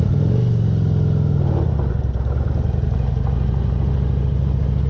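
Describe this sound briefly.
Harley-Davidson touring motorcycle's V-twin engine running steadily while climbing a dirt road hill.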